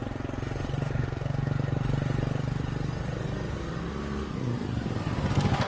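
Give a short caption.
Motorcycle engine running as the bike rides up and stops.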